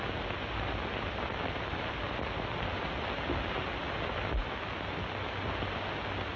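Steady hiss and crackle with a low hum from a worn 1930s optical film soundtrack, with one short thump about four and a half seconds in.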